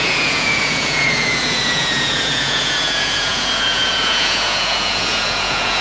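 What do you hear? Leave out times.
F-35B Lightning II's F135 jet engine and lift fan running loud and steady as it hovers and descends for a vertical landing.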